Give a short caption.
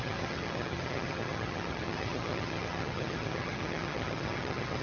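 British Rail InterCity 125 (HST) Class 43 power car's diesel engine idling at a standstill: a steady drone with a constant low hum.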